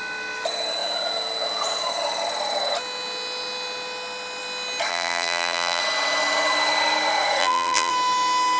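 Stepper motors of a DIY CNC router driving its axes back to the home position: a steady multi-pitched whine that changes in steps every two or three seconds as a different axis moves, with a tone that slides downward in two of the stretches.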